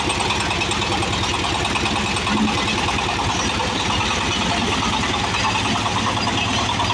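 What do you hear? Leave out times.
Mini tractor's small diesel engine running steadily with a rapid, even knocking chug.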